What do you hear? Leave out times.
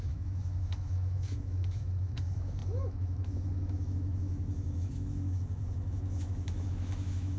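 Fishing boat's engine running with a steady low drone, with water rushing along the hull and a few sharp clicks.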